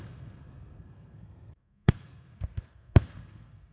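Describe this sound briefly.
Aerial fireworks going off.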